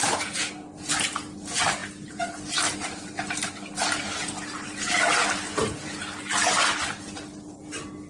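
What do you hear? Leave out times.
Water sloshing and splashing in a deep stainless steel bowl as a bunch of small amaranth greens is swished and lifted by hand, in irregular splashes with dripping.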